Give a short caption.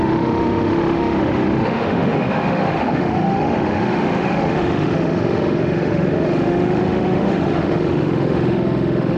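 A motor vehicle's engine running steadily, its pitch drifting gently up and down as the revs vary.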